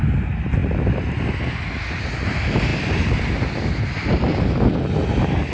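Wind buffeting the LG G3 smartphone's microphone: a loud, gusty rumble that rises and falls in irregular bursts.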